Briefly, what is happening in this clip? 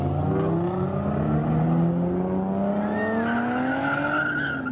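Sports cars accelerating hard one after another, engines revving and rising in pitch as they pull through the gears.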